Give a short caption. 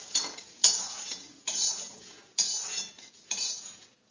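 Metal spatula scraping and clattering against a steel wok while stirring green chillies and garlic frying in oil.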